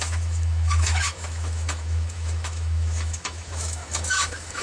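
Quick, uneven footsteps on a dirt trail, over a steady low rumble of wind on the microphone. A brief high squeak about four seconds in is the loudest sound.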